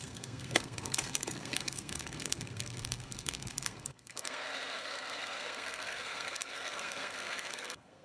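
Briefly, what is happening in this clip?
Small pieces of brass scrap clinking and rattling as they are handled and dropped into a steel melting crucible.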